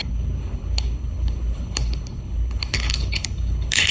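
Small plastic parts of a sound pin's battery module being handled and pressed back into their casing: faint scratches and light ticks, with a sharper click just before the end.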